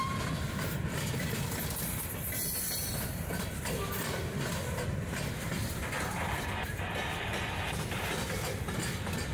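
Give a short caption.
Freight train of covered hopper cars rolling past close by: a steady rumble with the clickety-clack of wheels over the rail joints, and now and then a short high squeak from the wheels.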